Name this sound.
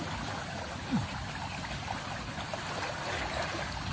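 stream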